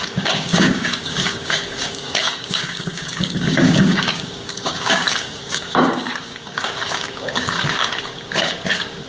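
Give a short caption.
A hand squishing and mixing raw prawns with a salt, turmeric and chilli powder coating in a bowl: irregular wet squelches and clicks.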